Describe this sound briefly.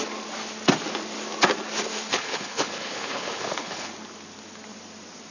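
Steady, high-pitched chorus of insects in summer vegetation.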